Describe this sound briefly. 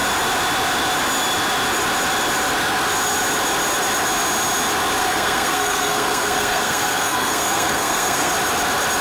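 Small jet engine at the back of a bike, running steadily and very loud while the bike cruises. A high whine holds one pitch over the rushing noise of the exhaust.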